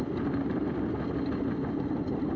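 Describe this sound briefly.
Small engine of a motorized railcart running steadily as it travels along the rails, with a few short sharp knocks or clicks along the way.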